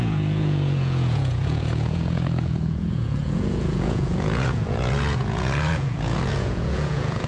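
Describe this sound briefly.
ATV (quad) engines revving hard and easing off again and again as the machines climb a muddy trail, the engine pitch rising and falling with the throttle.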